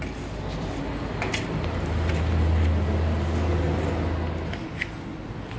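A low hum that swells for a few seconds and then fades, with a few light clicks of plates and a tray against a steel tabletop as food is set down.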